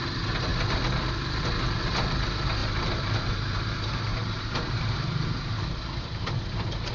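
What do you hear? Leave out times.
Heard from inside a moving vehicle: a steady low engine hum with road and wind noise, and a few short knocks or rattles along the way.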